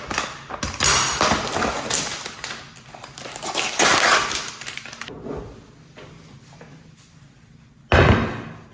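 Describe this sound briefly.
Kitchen handling sounds: a run of knocks, rustles and clatter from a sealed plastic meat tray and cookware.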